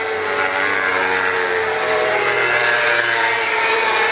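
Several World Superbike race motorcycles passing at high revs, their engine notes overlapping and rising and falling in pitch as they go by.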